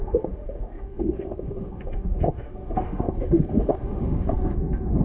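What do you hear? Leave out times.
Swimming-pool water heard from underwater: muffled churning and gurgling of swirling water and bubbles as an underwater vortex is spun, with irregular surges.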